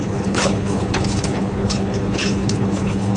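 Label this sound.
hand tools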